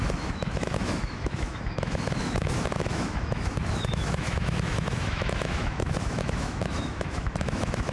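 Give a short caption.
Fireworks display: a rapid, nearly unbroken run of aerial shell launches and bursts banging one after another.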